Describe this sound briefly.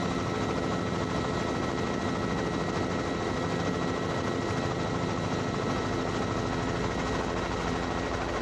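Helicopter in flight heard from inside the cabin: a steady drone of engine and rotor with a fast, even beat from the rotor blades and a few steady whining tones above it.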